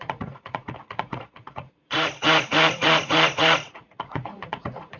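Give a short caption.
Stick blender in a plastic cup of soap batter.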